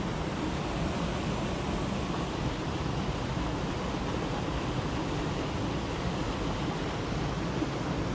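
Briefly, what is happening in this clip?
Steady rush of a fast mountain stream spilling over a low concrete weir and through rapids.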